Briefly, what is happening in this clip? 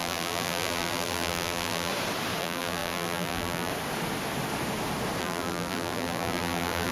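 Rushing water of a mountain stream in spate, swollen with typhoon rain and pouring white over rocks and a concrete weir: a loud, steady rush.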